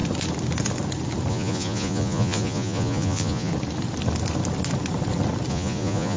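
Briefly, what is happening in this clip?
Log fire crackling in a fireplace: a steady low rumble of flames under scattered, irregular sharp pops and snaps.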